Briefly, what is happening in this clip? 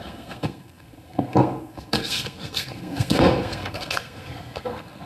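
A cardboard shipping box handled and opened by hand: scattered taps and scrapes.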